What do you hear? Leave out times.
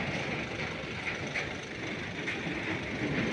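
Mahindra Bolero SUV running close by as it creeps over a rough road of loose rock and gravel, a steady engine-and-tyre noise.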